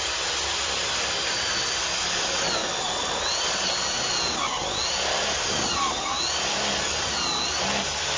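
Power drill running a spade bit into a wood block to bore a birdhouse entrance hole. The motor whine dips and recovers several times as the bit bites into the wood.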